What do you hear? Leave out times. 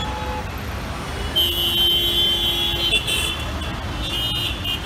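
Dense, slow-moving road traffic of cars, auto-rickshaws, motorcycles and buses: a steady engine rumble with repeated high-pitched horn honks.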